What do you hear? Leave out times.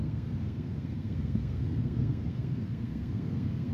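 A loud, steady low rumble with a wind-like hiss over it, unchanging throughout.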